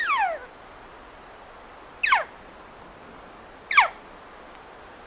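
Elk calling: three short, high calls that each slide steeply down in pitch, about two seconds apart, the first the longest.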